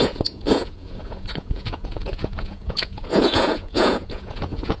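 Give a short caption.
A person slurping noodles from a spicy soup in several noisy pulls, about three loud ones, with wet chewing and crunchy bites between.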